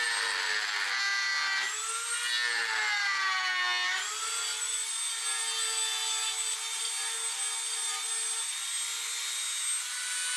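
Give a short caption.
Dremel MultiPro rotary tool running with a steady high whine while a small bit carves pine.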